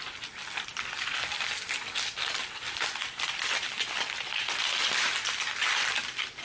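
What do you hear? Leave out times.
Paper and aluminium foil wrapper crinkling and rustling as it is peeled back from a gyro, in irregular crackly handfuls.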